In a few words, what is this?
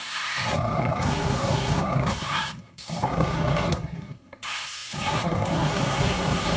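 airbrush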